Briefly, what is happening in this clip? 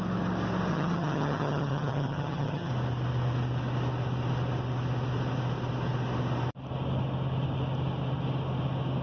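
Old pickup truck's engine heard from inside the cab while accelerating.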